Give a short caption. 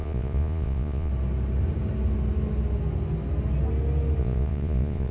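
City bus with a Cummins ISL diesel engine and Allison B400R6 automatic transmission, heard from inside as it drives: a steady low rumble with a wavering drivetrain whine.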